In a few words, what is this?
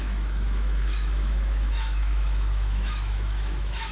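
funhouse machinery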